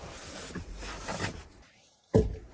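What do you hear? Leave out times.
Water sloshing and pouring in a plastic water bottle as it is handled on a wooden counter, among rustling and handling noises.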